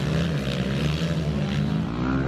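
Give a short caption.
Several small four-stroke 110cc pit bike engines running at once, overlapping, their pitch rising and falling as the riders rev on and off the throttle.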